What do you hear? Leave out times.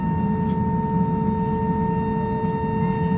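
Steady drone of a passenger jet's cabin noise with the engines running.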